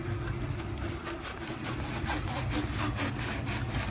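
Plastic boiler flue terminal scraping and clicking in its wall sleeve as it is slid out by hand: a run of short, irregular rasping rubs over a steady low hum. The flue section is loose when it should be fixed in place.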